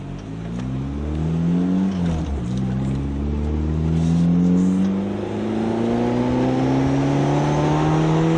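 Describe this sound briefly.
Turbocharged Honda Civic Si's 2.4-litre four-cylinder engine under hard acceleration, heard inside the cabin. The first pull has one upshift.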